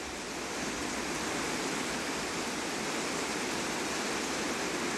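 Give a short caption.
Heavy rain in a sudden downpour: a steady, dense hiss of falling water that swells a little now and then.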